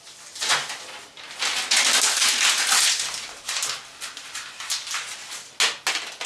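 A sheet of paper being crumpled by hand: a dense crackling for a few seconds, then lighter rustles and two sharp crinkles near the end.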